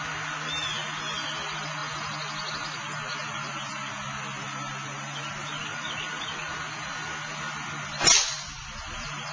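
A golf driver striking a teed-up ball: one sharp, loud crack late on, with a brief swell of noise just after it. Faint bird chirps come and go before it.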